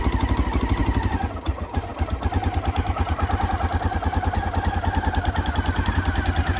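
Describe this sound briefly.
Honda XL600R's air-cooled single-cylinder four-stroke engine idling with an even, steady beat.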